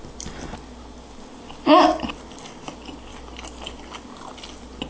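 Close-up chewing of a mouthful of French fries, with faint wet mouth clicks, and a brief vocal sound about two seconds in.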